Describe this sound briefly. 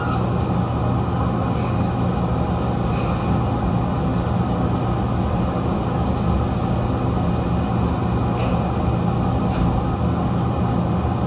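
Elevator machinery humming steadily as the glass car travels.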